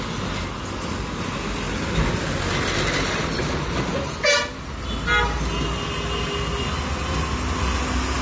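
Street traffic with Tata diesel trucks passing close by, giving a steady engine and road rumble. A vehicle horn toots twice, about four and five seconds in, the first toot the louder.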